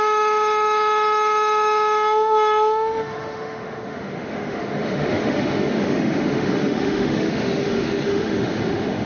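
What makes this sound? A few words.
train horn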